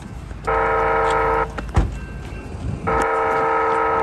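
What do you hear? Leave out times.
Railroad crossing wayside horn sounding the warning pattern for an approaching train. It plays a steady chord that starts and stops abruptly.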